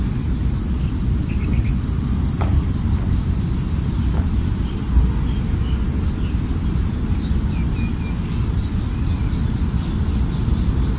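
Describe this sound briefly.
Outdoor ambience.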